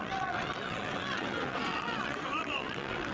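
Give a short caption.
Spectators and players shouting and calling over each other during a youth football match, several high-pitched calls rising and falling, over steady crowd chatter.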